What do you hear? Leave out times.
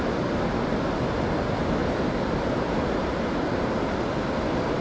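Big ocean surf from a large swell breaking along the beach: a steady, even roar of breaking waves and rushing whitewater.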